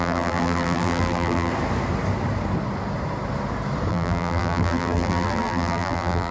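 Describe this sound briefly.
Diesel railcar of the Stadler RegioShuttle type (class 650) running right beside the platform, its engine sound building steadily louder.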